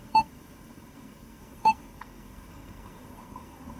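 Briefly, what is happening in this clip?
Touch-key beeps from an Android car head unit's touchscreen: four short, identical beeps at uneven intervals, one for each tap on the screen.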